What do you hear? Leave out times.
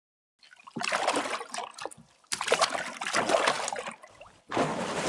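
Water splashing.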